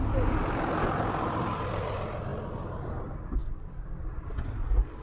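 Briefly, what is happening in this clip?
A John Deere 7810 tractor's six-cylinder diesel engine runs steadily on the road, heard from inside the cab.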